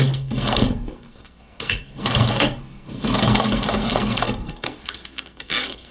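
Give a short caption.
Juki DU-1541 industrial walking-foot sewing machine topstitching in short runs, starting and stopping several times.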